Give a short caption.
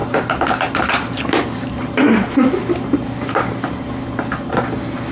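Light clicks and taps of a plastic feeding bowl, spoon and high-chair tray being handled and grabbed at while a baby is fed.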